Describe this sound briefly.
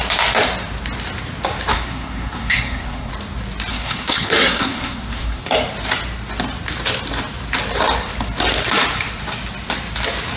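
Plastic wrap and a roll of used puppy pads being handled and pulled apart by hand on a dispenser spindle: irregular crinkles and clicks, with several sharper knocks.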